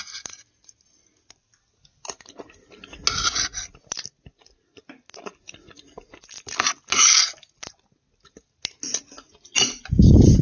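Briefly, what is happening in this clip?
A metal spoon scraping and clinking on a dinner plate in short, scattered bursts, with eating sounds between them.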